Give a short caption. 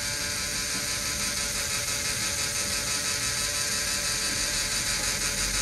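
A small electric motor driving a LEGO Technic sun-and-planet gear mechanism: a steady whir of plastic gears meshing, with a faint, regular flutter as the mechanism turns.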